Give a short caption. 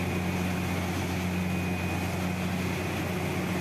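Truck-mounted borewell drilling rig running under load while drilling.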